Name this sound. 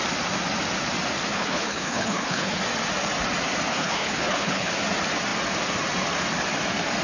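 stream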